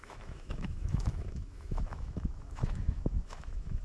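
Footsteps crunching on a dry dirt and leaf-litter path, irregular, over a steady low rumble of wind on the microphone.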